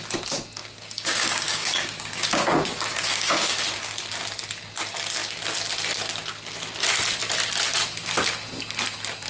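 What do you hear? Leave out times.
Plastic cheese packaging and a zip-top plastic bag crinkling and rustling in the hands as the cheese is unwrapped. A faint steady low hum runs underneath.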